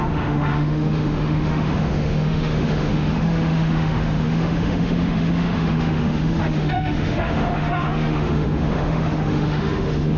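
A Yamaha VX Cruiser HO WaveRunner's 1.8-litre four-stroke engine runs at a steady cruising speed, a constant drone that holds one pitch throughout. Wind buffets the microphone and spray hisses off the hull. A brief wavering higher sound comes just after the start and again about six and a half seconds in.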